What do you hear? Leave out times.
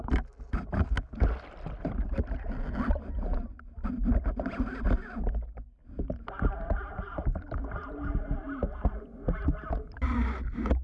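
Muffled water noise and repeated knocks and bumps on an underwater camera as it is moved about, over a constant low rumble, with a few muffled, voice-like wavering sounds in between.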